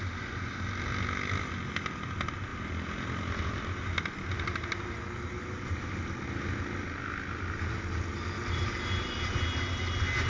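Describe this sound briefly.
Kawasaki motorcycle's engine running steadily at cruising speed, a low drone under the hiss of wind rushing past the bike-mounted camera.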